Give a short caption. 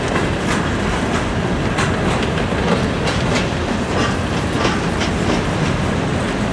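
Freight train of covered hopper cars rolling past close by: a steady, loud rumble of wheels on rail with clickety-clack over the joints.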